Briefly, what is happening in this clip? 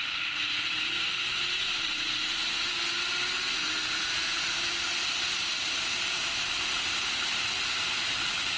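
Nissan GT-R R35 twin-turbo V6 accelerating hard at high speed, heard from a camera mounted on the car, with heavy wind rush over the microphone. The engine note climbs steadily with small steps at each quick upshift.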